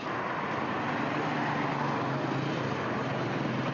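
Steady outdoor city street noise with traffic running throughout.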